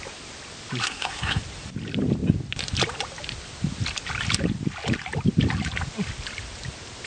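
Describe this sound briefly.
Hands sloshing and splashing through shallow, muddy floodwater and wet grass, groping for snails, in irregular bursts.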